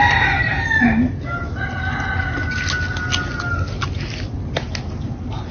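A rooster crowing once, the call ending in a long drawn-out note that stops about three and a half seconds in.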